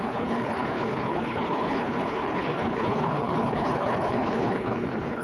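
Steady road and engine noise inside a moving car's cabin, swelling a little for a couple of seconds midway.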